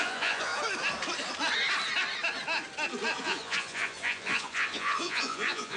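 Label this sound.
laughter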